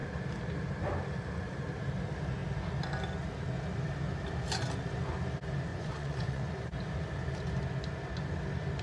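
Steady low background hum with a few light metal clinks, the clearest about four and a half seconds in, as a slotted steel spoon tips fried dumplings into a steel pot of sugar syrup.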